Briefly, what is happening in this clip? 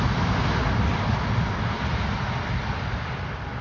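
Boeing 737 MAX 8 jet on its takeoff roll, its CFM LEAP-1B engines at takeoff thrust.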